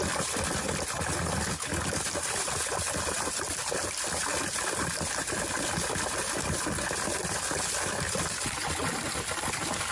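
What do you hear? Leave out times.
Water trickling and splashing steadily, with many small splashes running on throughout.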